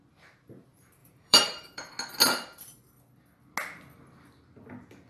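Stainless steel measuring spoon clinking against a glass blender jar: a quick cluster of sharp clinks a little under one and a half seconds in, then one more clink about three and a half seconds in.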